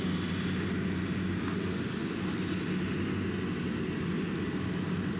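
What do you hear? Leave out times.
Kubota DC-70 combine harvesters' diesel engines running steadily at working speed, a loud even drone, while the grain tank is unloaded into sacks.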